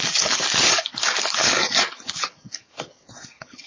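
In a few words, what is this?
card pack wrapper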